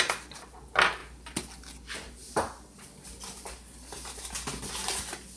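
Several short knocks and clatters of kitchen things being handled and set down on a wooden counter in the first few seconds, then a faint rustle as a cornstarch box and its bag are handled.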